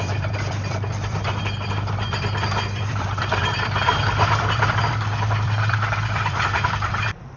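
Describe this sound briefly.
Car driving steadily along a railway track: the engine's steady low hum under a rough rumble of the wheels on the track.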